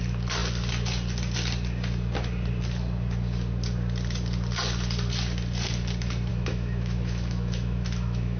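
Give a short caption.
Trading-card packs being torn open and their wrappers crinkled while the cards are handled. Scattered short crackles and rustles come at irregular intervals over a steady low hum.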